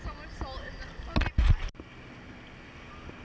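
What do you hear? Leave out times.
Surf and splashing water right at a camera held at the water's surface, with irregular loud whooshes and splashes as waves wash over the inflatable float, and voices and laughter breaking in now and then.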